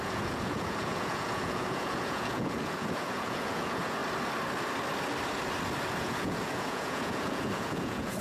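Steady rushing noise of a train running along the line.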